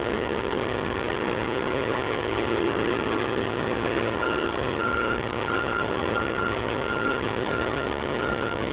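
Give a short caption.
Bulldozer diesel engine running steadily.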